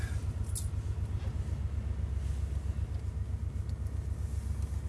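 Car engine idling with a steady, pulsing low rumble, heard from inside the cabin, with a brief click just under a second in.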